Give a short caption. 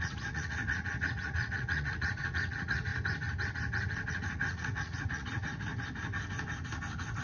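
Wicked Edge guided-sharpener stones rubbing in steady, repeated strokes along a steel pocket-knife blade. The stones are grinding the bevel on a chipped, recurved edge, working out the damage and raising a burr.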